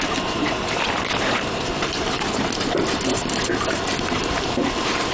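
Fillet knife cutting into a striped bass on a wooden dock: irregular soft scraping and crunching strokes as the blade works through skin and ribs, a few a second, with the odd light tap.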